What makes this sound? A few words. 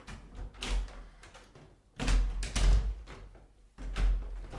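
banging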